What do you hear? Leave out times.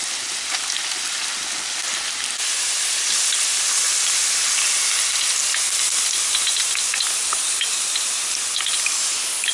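Food deep-frying in hot oil: a steady sizzling hiss dotted with crackling pops, with a few louder clicks.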